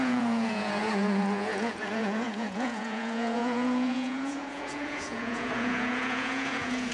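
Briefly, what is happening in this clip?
Hillclimb race car engines at full throttle, one car after another, the engine note repeatedly climbing and dropping through gear changes and lifts for the corners, with tyres squealing at times.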